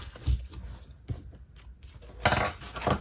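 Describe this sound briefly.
Objects being handled and set down on a tabletop.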